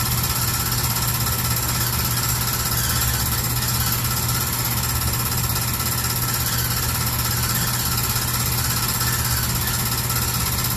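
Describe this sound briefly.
An 8mm film projector running with a steady mechanical clatter.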